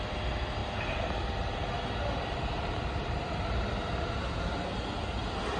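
Steady low rumble of distant road traffic, with no distinct event standing out.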